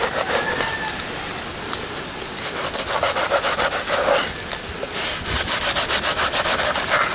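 Large kitchen knife sawing back and forth through the skin and flesh of a whole batfish, scoring cuts into its body: three runs of quick rasping strokes.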